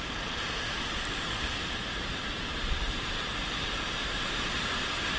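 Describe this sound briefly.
Steady rushing noise of churning surf and foamy wash breaking around the angler's feet.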